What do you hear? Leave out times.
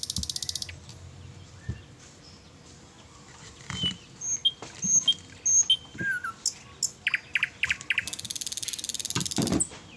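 Small birds chirping and trilling repeatedly, mixed with several sharp knocks of a large knife chopping through peeled fruit onto a wooden board.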